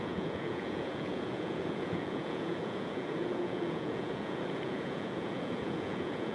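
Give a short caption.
Continuous rushing roar of big whitewater rapids crashing over a river wave.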